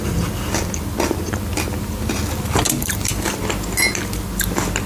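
Eating and table-handling sounds: a metal spoon clicking and scraping in a plastic dessert cup, with a sharp click about three seconds in and a light glassy clink around four seconds in as the glass tea mug is picked up.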